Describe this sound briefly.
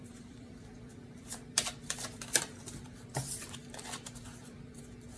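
A deck of tarot cards being shuffled overhand: irregular soft clicks and slaps as cards drop from hand to hand.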